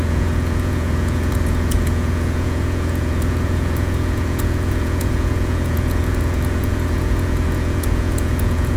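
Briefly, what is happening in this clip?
Typing on a computer keyboard: scattered key clicks.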